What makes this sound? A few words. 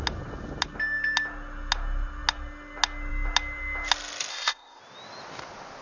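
metronome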